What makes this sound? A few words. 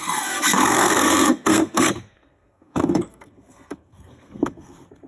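cordless drill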